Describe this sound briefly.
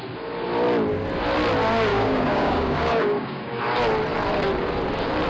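A Land Rover Defender's engine under hard acceleration, its pitch climbing repeatedly and dropping back at each gear change, over loud road and wind noise.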